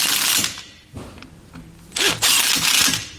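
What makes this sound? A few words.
power driver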